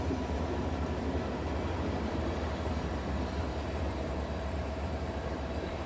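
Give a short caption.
Passenger train coaches rolling past along the platform track: a steady rumble of wheels on rails.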